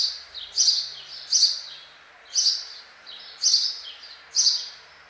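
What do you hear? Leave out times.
A sparrow chirping.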